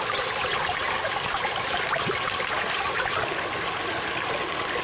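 Shallow mountain stream trickling over stones, with small splashes as a metal bottle is dipped in and filled. After about three and a half seconds the splashes stop and only the steady rush of the water remains.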